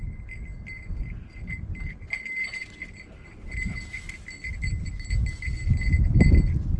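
A hunting dog's collar bell jangling irregularly as the Brittany spaniel works through the cover. Low footsteps and rustling through dry grass and brush sound underneath and are loudest about six and a half seconds in.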